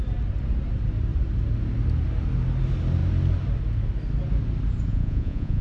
Cra., Medellín, Antioquia, Colombia - Ambiente Lluvioso
Información Geoespacial
(latitude: 6.233785, longitude: -75.603743)
Afuera del Centro Comercial Los Molinos
Descripción
Sonido Tónico: Lluvia
Señal Sonora: Gente hablando
Micrófono dinámico
Altura 1.50
Duración: 3:00